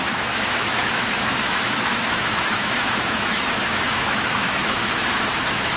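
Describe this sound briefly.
Fountain water splashing steadily as a ring of arcing jets falls into the basin.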